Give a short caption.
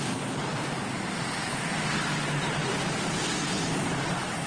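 A RoLa rolling-highway freight train, an Re 486 electric locomotive hauling lorries on low-floor wagons, approaches with a rising rumble.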